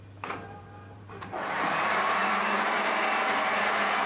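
A click about half a second in, then three heat guns wired in series with the lathe's DC motor come on with a steady blowing hum that swells up and holds. The hum means the starting current is off the scale while the 2.2 kW motor stays stalled, not yet turning.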